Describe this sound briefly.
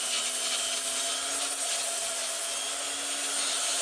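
A grinder running continuously against steel, cleaning rust and scale back to bare metal to prepare it for welding. Its steady whine wavers slightly.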